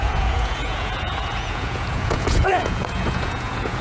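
A low steady rumble of stadium ambience, broken about two and a half seconds in by a brief noisy burst. About three seconds in comes one sharp crack: a cricket bat striking the ball.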